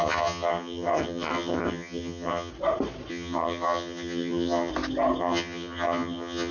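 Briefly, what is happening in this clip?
Repeated short animal calls in small groups of two or three, with a few sharp clicks.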